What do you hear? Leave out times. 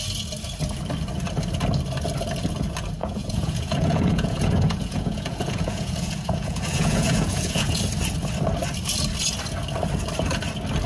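Plastic saucer-type hamster wheel spinning with a low rumble that swells and eases as several Djungarian hamsters run on it, with intermittent scratchy rustling.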